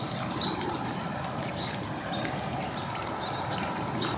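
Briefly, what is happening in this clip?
Small birds calling.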